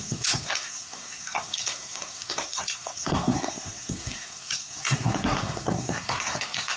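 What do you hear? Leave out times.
Hands lathering slightly soaked bars of laundry soap and a sponge in a basin of thick foam, the wet lather squishing in irregular bursts with short sharp clicks between pauses.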